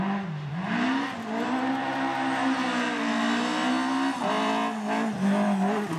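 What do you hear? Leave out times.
Rally cars at full throttle on a gravel stage, several passes one after another. The engines rev high, drop briefly at gear changes and lifts, and climb again.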